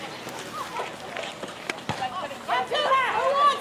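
Voices on an outdoor netball court calling out, loudest and most lively near the end, with a sharp knock about two seconds in.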